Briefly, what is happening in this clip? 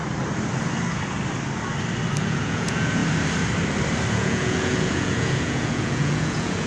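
Street traffic.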